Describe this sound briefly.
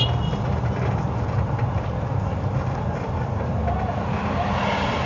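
Steady low engine hum heard from inside a vehicle moving slowly through city traffic.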